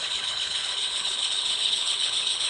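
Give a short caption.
HO scale model freight train rolling slowly on the layout track.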